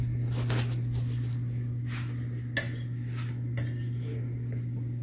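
Light clinks and scrapes of a metal pie server against a perforated metal pizza pan as pieces of dough are set down on it, the sharpest clink about two and a half seconds in. A steady low hum runs underneath.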